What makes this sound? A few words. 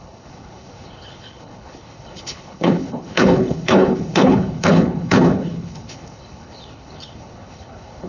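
body dolly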